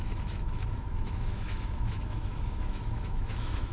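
Steady low mechanical rumble with a faint constant hum over it, and a few light rubbing strokes.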